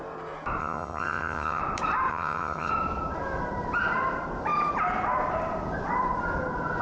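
A pack of deer hounds baying, several dogs giving drawn-out overlapping cries, typical of hounds running a deer's track. There is one sharp click about two seconds in.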